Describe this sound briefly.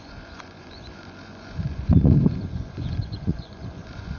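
Uneven low rumbling of wind on the microphone, coming in gusts with a few louder thumps.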